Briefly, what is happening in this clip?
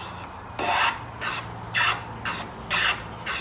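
Hand plane shaving a bevel along the corner of a small piece of wood.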